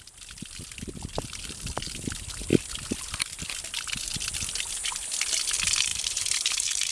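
Shallow stony creek trickling and running over rocks, the rushing hiss of the water growing louder over the second half, with a few light knocks, the sharpest about two and a half seconds in.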